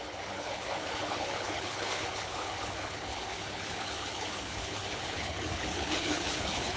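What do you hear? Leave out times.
O gauge Lionel toy train running on tinplate track.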